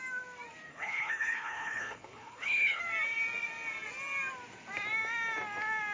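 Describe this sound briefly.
Several stray domestic cats meowing over and over, their calls overlapping, asking for food at feeding time.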